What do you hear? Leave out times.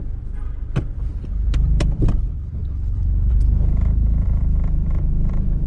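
Car running, heard from inside the cabin: a steady low engine and road rumble, with a few sharp clicks and rattles now and then.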